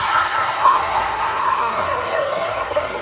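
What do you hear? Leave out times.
Audience cheering and clapping.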